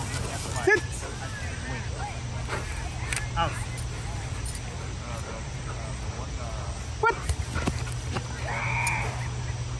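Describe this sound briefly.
A dog barking.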